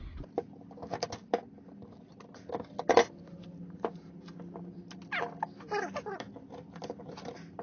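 Scattered light clicks and taps of a knife working on a coconut on a cutting board, a few in quick clusters, over a faint low hum. Faint speech in the background about halfway through.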